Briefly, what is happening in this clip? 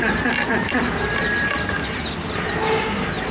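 Domestic fowl calling: a fast, steady run of short cheeps.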